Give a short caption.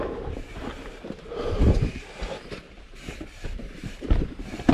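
Mountain bike rolling over rocky trail, with irregular knocks and rattles from the bike and a few louder clunks along the way.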